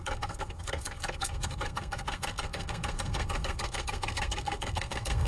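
Shop press working a wheel bearing out of a Toyota steering knuckle: a steady, rapid clicking of about ten clicks a second. Near the end come two louder knocks as the bearing comes free of the knuckle.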